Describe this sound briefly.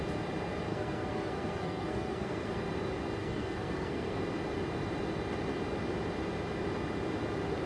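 Steady hum and hiss inside a Boeing 747-400 flight deck on the ground, from the idling engines and the air-conditioning airflow, with faint steady high whines over it.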